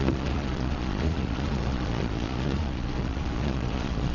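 Van driving, heard from inside the cabin: a steady low rumble of engine and road noise.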